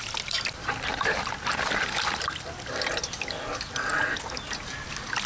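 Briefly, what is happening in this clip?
Water splashing and trickling in a metal bowl as hands rinse pickled bok choy.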